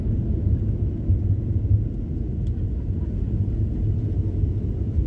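Steady low rumble inside the cabin of a Boeing 737-900 rolling down the runway after touchdown: its CFM56 engines and the wheels on the runway.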